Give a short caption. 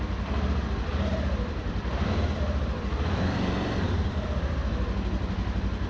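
Polaris Ranger side-by-side's engine cold-started.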